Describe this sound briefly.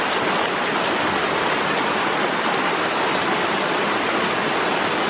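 Rain-swollen mountain stream pouring down a rock gully as a waterfall close by: a loud, steady rush of water, swollen by a couple of hours of rain.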